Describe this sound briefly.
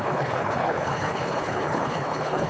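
Konstal 105Na tram running along street track, heard from inside the car as a steady rumble of wheels and running gear.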